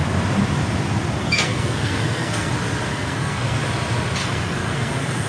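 Steady low rumble of outdoor background noise with an even hiss over it, broken by a few faint clicks about one and a half, two and a half and four and a half seconds in.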